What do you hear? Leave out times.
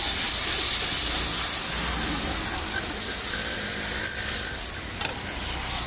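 Masala gravy and buttered pav sizzling on a large flat iron griddle (tawa), with a few sharp taps and scrapes of a metal spatula on the plate. A low rumble of road traffic runs underneath.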